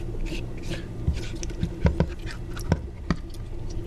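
Fingers pressing vinegar-soaked cooking paper down onto mackerel fillets to push out trapped air: scattered small wet squishing and crinkling sounds, with a few soft knocks, over a faint low steady hum.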